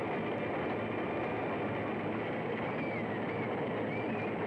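Steady, loud mechanical running noise of a fishing boat's engine mixed with rushing sea water, with a few faint high wavering sounds about three seconds in.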